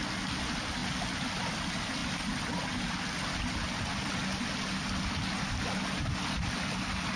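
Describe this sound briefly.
Small shallow stream trickling and gurgling steadily over stones and debris.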